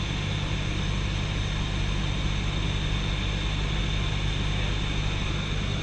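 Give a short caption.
Cessna 172SP Skyhawk's four-cylinder Lycoming engine and propeller droning steadily in cruise-power flight, heard inside the cabin.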